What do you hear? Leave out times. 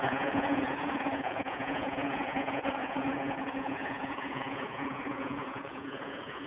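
Grumman C-2 Greyhound's two Allison T56 turboprop engines running with a steady propeller drone and hum, slowly getting quieter as the aircraft taxis away.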